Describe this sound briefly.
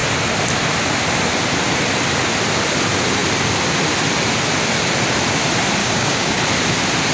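Steady rush of fast-flowing creek water, an even hiss without let-up.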